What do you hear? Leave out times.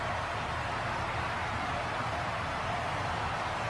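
Steady, even hiss with no distinct events.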